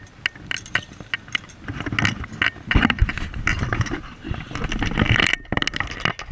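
Handling noises of netting a pike from the bank: clicks, scrapes and clinks of the metal landing-net handle and gear, with the loudest knocks about halfway through and again towards the end.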